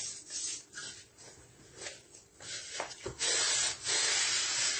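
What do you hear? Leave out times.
Hands kneading soft pizza dough in a floured wooden bowl.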